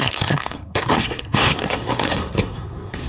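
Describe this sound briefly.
Rustling and scraping from a phone being handled and swung about close to its microphone.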